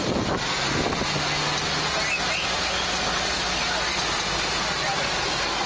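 Open-sided safari truck driving, its engine running steadily under rough, crackling road and wind noise.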